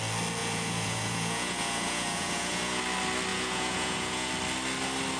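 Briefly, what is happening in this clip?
Honda CD70's small single-cylinder four-stroke engine idling steadily while its carburettor mixture screw is turned, the idle pitch shifting slightly now and then. The mixture is being set leaner to cure black smoke from a rich-running engine.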